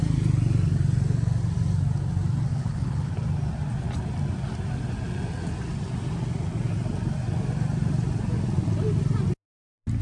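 A steady low engine hum, like a motor vehicle idling, that cuts out briefly near the end.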